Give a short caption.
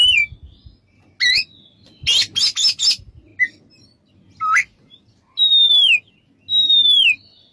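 Oriental magpie-robin (kacer) singing in short, loud phrases: harsh rasping notes alternate with clear whistled slurs, several of them falling whistles.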